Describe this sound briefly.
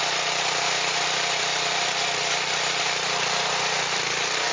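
Small single-cylinder air-cooled petrol engine of a walk-behind rotovator running steadily as its tines dig through soil.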